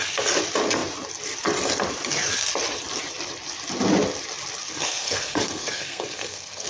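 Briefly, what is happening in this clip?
Chopped tomatoes and spices sizzling in hot oil in a clay pot while a spatula stirs them, with scattered scrapes and light knocks of the spatula against the pot. The tomatoes are being sautéed down into a masala.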